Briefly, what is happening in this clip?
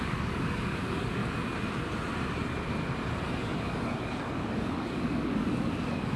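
Heavy diesel construction machinery, excavators, running steadily at work, with a thin high whine over the engine drone.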